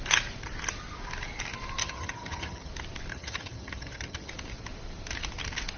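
QJ Super Square-1 puzzle's plastic layers being turned by hand: a run of light clicks and rattles, the sharpest in the first second.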